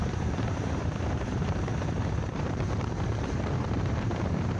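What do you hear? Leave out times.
Wind buffeting the microphone: a loud, steady rushing noise with a low rumble.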